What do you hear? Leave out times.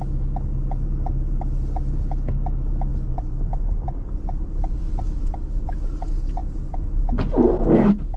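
Cabin noise of a 2021 Toyota RAV4 Hybrid driving slowly on a snow-covered road: a steady low rumble of tyres over snow with a fast, even ticking.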